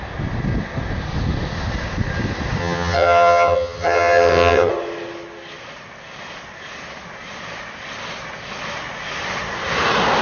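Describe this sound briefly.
Two-tone horn of a Class 82 driving van trailer sounded in two short blasts as the train runs through.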